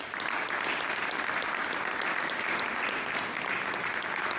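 Audience applauding: many hands clapping densely and steadily in a hall, starting suddenly as the talk ends.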